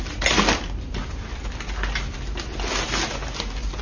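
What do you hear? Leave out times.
Plastic sandwich bag crinkling and rustling in stretches as whole garlic cloves are handled and shaken inside it, with a couple of sharp clicks.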